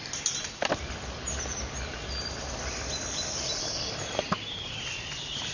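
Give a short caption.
Airsoft guns firing.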